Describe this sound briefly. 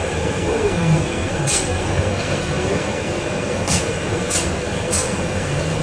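Cabin noise on the upper deck of an MCV-bodied Volvo BZL battery-electric double-decker bus drawing up at a stop.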